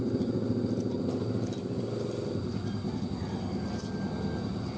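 An engine running steadily, weakening about two and a half seconds in, with a thin steady high-pitched tone throughout.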